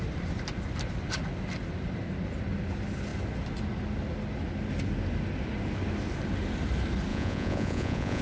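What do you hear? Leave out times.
Street traffic.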